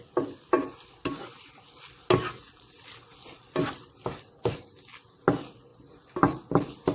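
A wooden spatula stirring and scraping corned beef and diced potatoes in a non-stick frying pan, with short, quiet scrapes and taps about one or two a second over a faint sizzle of the frying meat.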